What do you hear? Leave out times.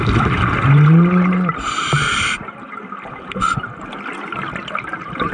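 Scuba diver breathing underwater through a regulator.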